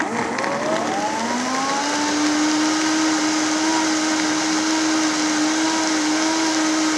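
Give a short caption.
High-powered countertop blender running on soaked nuts and water, blending them into nut milk.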